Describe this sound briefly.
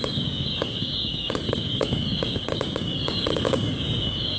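Fireworks display.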